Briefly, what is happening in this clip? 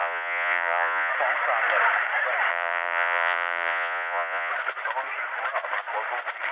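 Vigurtime VT-16 kit radio playing an AM broadcast station near the top of the medium-wave band, a talking voice coming through its small speaker thin and without bass.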